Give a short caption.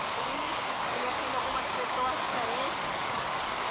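Waterfall water crashing steadily over rock, a loud, unbroken rush close to the microphone.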